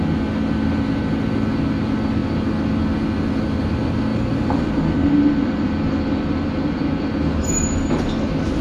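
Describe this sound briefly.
Two-speed Mitsubishi lift car in motion.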